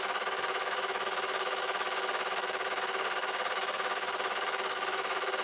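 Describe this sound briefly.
Cine film projector running steadily: a constant mechanical whirr of the motor and film mechanism with a steady hum.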